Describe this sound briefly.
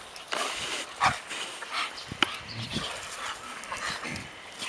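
A Belgian Malinois making short, irregular sounds while tugging and running on a long line, mixed with scattered clicks and footsteps on grass.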